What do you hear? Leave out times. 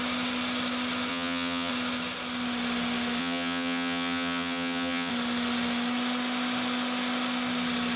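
Hand sanding with rapid back-and-forth scraping strokes.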